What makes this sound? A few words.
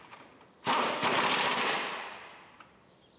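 impact driver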